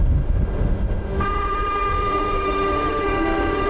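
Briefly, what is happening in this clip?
Wind and motorcycle engine noise from a moving bike.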